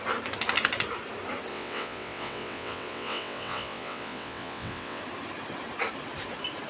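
A quick run of light metallic jingling about half a second in as the dogs shift about, then a steady background noise with a couple of faint clicks.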